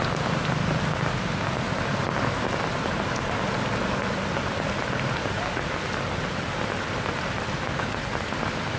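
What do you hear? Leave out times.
Steady rain falling on tree foliage: an even hiss with many scattered drip ticks.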